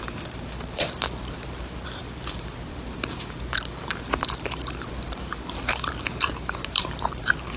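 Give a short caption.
Close-miked chewing of bubble gum: a run of wet mouth clicks and smacks, with several sharp gum pops standing out.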